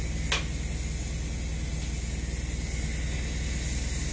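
Steady low machinery hum with an even hiss underneath, unchanged as the TIG welding starts. One short sharp click about half a second in.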